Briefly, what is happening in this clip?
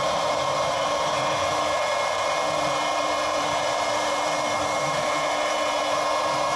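A CNC machine's router spindle running at high speed as it carves a wooden board, a loud, steady whine and rush of noise. Fainter low tones come and go underneath.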